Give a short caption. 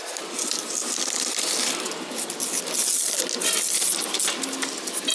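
Irregular small clicks, taps and rustles of hands working small model-building materials, busiest in two spells.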